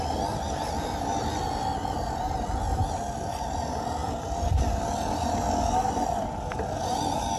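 1:12-scale RC UAZ truck's electric motor and gearbox whining steadily as it drives through sand, with a brief low thump about four and a half seconds in.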